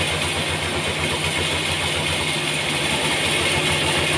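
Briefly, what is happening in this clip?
Large sawmill band saw running and cutting lengthwise through a big trembesi (rain tree) log: a steady machine hum under a constant hiss of the blade in the wood.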